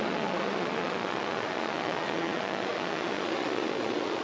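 Electric radiator cooling fans of the supercharged Silverado running with a loud, steady rush. A low hum under it fades out about a second in.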